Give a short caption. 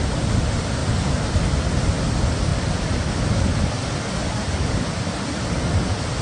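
Nugget Falls, a glacier-meltwater waterfall, rushing loudly and steadily as heavy water pours over rock tiers.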